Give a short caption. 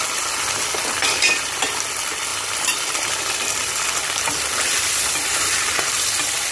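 Tomato sauce with fish balls sizzling steadily in a nonstick frying pan, while a wooden spatula stirs it, with a few light knocks against the pan.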